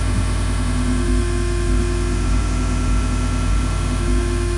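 Steady electrical mains hum with a faint low pulse about every two-thirds of a second.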